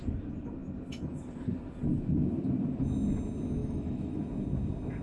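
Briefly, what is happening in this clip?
Alstom Citadis 302 tram running along its track, heard from the driver's cab: a steady rumble of the wheels on the rails with a few sharp clicks.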